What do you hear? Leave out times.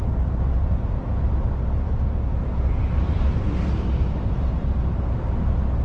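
MAN truck driving along, its engine and road noise a steady low drone that holds even throughout.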